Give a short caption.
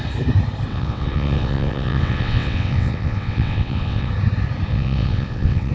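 Jet aircraft turbine engines running: a steady high whine with slowly shifting pitch over a low rumble.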